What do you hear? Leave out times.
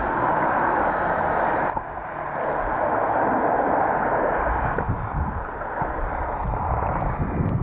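Steady muffled rushing of water against an action camera's waterproof housing underwater.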